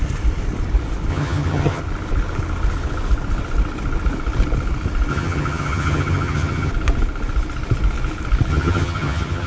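Off-road motorcycle engine running with a low rumble. A thin steady whine sits above it from about half a second in until near the end.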